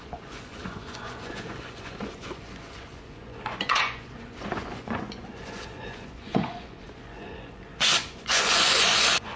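Aerosol brake cleaner sprayed through a straw nozzle: a short blast, then a hiss of about a second near the end. Before that, quiet rustling of paper towel and handling of small metal parts, with a few light knocks.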